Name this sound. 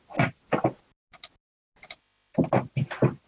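knocks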